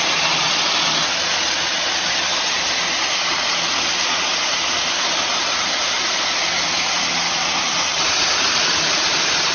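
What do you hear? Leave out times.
Pressure-washer jet spraying clay roof tiles, a steady loud hiss of high-pressure water.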